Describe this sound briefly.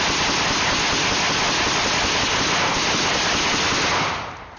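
Romanian Draco AK-pattern pistol in 7.62x39 firing. First a few sharp cracks.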